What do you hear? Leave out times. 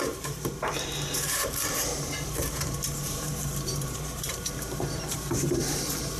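Kitchen knife cutting and scraping the white pith out of red bell pepper rings on a wooden cutting board: scattered taps and scrapes of the blade against the board.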